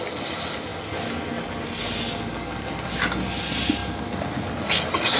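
Beaten egg with chopped onion and chilli sizzling quietly in hot oil on a flat iron tawa as it is poured on, with a few light clicks near the end.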